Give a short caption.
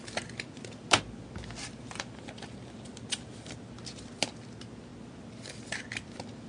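Football trading cards being handled and flipped through by hand.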